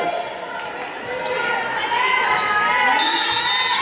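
Players and spectators calling out in a reverberant gymnasium, with a volleyball bouncing on the hardwood floor.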